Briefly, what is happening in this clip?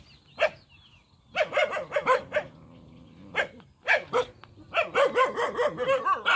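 Young dogs barking in rapid volleys.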